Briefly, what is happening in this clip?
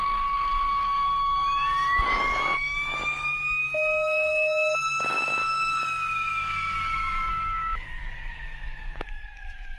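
Emergency vehicle sirens.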